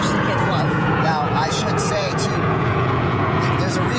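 Steady low hum of an idling truck engine under a person talking.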